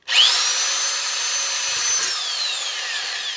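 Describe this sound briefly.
Power drill with a 3/16-inch bit drilling holes one after another through the bottom of a metal food can.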